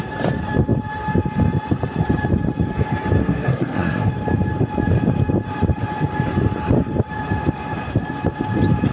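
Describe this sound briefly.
Running noise of a moving vehicle heard from on board: a rough, uneven rumble with a steady high-pitched whine held throughout.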